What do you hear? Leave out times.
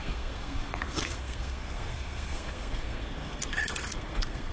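Wind rumbling on the microphone, with scattered sharp clicks and metallic clinks of climbing gear, the zip-line trolley and carabiners. The clinks come in clusters.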